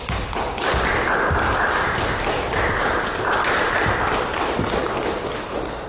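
Applause from a small audience, many claps blurring together; it starts suddenly and dies away near the end.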